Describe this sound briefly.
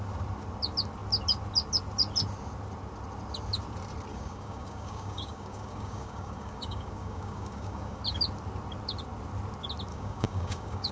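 Two-day-old Bernier's teal (Madagascar teal) ducklings peeping: short high chirps, scattered and now and then in quick runs of several, over a steady low hum.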